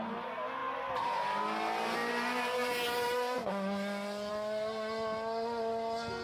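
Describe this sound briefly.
Citroën C2 rally car's engine revving hard as it accelerates toward and past the microphone.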